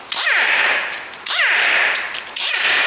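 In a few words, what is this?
impact wrench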